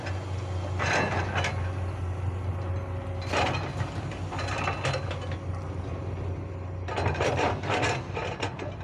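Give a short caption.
Komatsu hydraulic excavator's diesel engine running with a steady low drone, with irregular metallic clanks and knocks as it digs soil and swings to load a dump truck.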